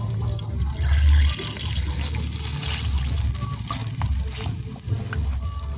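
Garlic and scotch bonnet pepper frying in hot oil in a pan: a steady sizzling hiss with scattered small crackles and a low rumble underneath.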